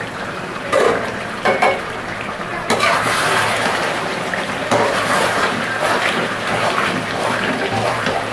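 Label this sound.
cooking pot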